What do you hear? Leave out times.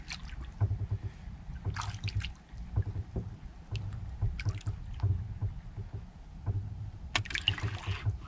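Small wooden outrigger boat drifting on calm water: irregular low bumps and lapping against the hull, with a few short rustling scrapes from working the jigging rod and reel.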